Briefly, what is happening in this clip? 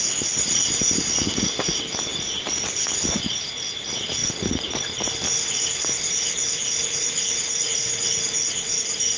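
Night chorus of crickets and other insects.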